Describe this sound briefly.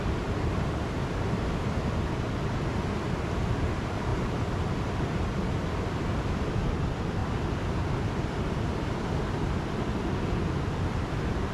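Steady rush of falling water from a waterfall.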